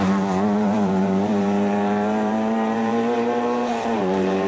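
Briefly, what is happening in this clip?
Peugeot 205 rally car's four-cylinder engine at high revs as it passes.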